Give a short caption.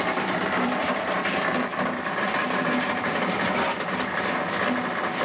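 Cumberland 20 hp plastic granulator running, its bearings newly replaced and its blades freshly sharpened.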